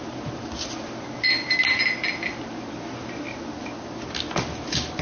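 Light jingling clink, about a second in and lasting about a second, as a puppy paws and mouths at a toy hanging from a plastic laundry basket; a few scuffing clicks follow near the end.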